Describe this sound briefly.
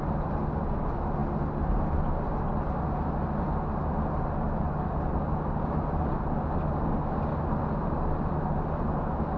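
Scania bus cruising at highway speed, heard from inside the driver's cab: a steady engine drone mixed with tyre and road noise.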